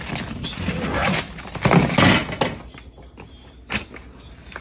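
Gift wrapping paper rustling and crackling as a present is torn open and pulled apart, with the loudest rip about two seconds in. After that it goes much quieter, with a few light taps of things being handled.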